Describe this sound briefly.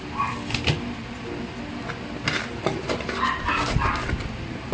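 Light knocks and rustles as succulent cuttings are handled in a plastic tub, over a steady low hum.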